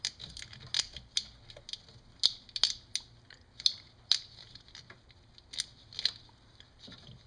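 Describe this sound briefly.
Corrugated plastic split loom crinkling and clicking as it is worked by hand over a wiring harness.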